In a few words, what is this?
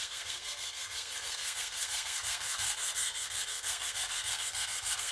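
sanding block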